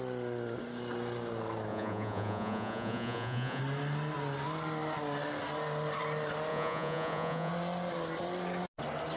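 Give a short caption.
A classic Mini's four-cylinder engine revving up and down repeatedly as it is driven hard through a tight cone course, with tyre squeal at times.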